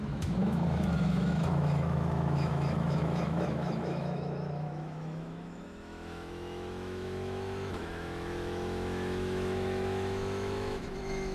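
Race car engines running loudly at pit lane, then the in-car sound of a Pratt & Miller Cadillac CTS-V coupe race car accelerating hard at full throttle. The engine note climbs steadily in pitch, with upshifts near the end.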